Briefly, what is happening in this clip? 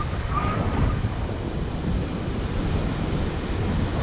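Airflow buffeting the action camera's microphone during paraglider flight: loud wind noise that swells and drops in gusts.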